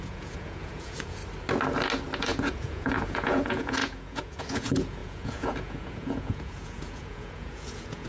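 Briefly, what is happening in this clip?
UNO Platinum Edition playing cards being handled.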